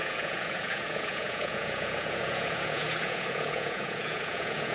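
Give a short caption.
Off-road 4x4 engines running and revving as the vehicles climb a muddy track, over a steady hiss.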